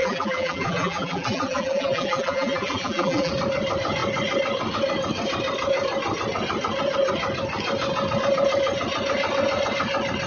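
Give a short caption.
A small fishing boat's engine idling steadily, a constant hum that does not change.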